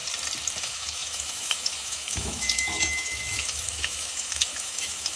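Hot oil sizzling in a kadhai with cumin, chopped garlic and mustard seeds for a tadka, the mustard seeds spluttering in many scattered sharp crackles. A soft low thump a little over two seconds in.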